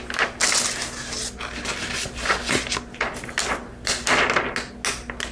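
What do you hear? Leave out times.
Crinkling and rustling of plastic film and a paper sheet being handled and smoothed flat by hand over a rhinestone template, with irregular sharp clicks and taps.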